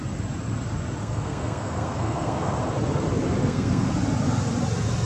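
A motor vehicle engine running steadily with a low hum, growing gradually louder.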